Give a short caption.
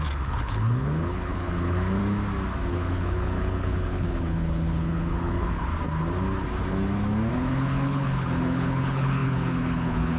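BMW E36 drift car's engine revving hard.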